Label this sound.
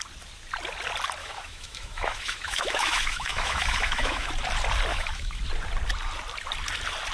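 water splashing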